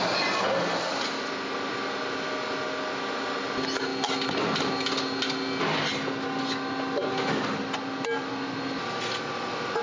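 Factory floor noise: a steady machine hum with scattered clinks and knocks of aluminium pans being handled.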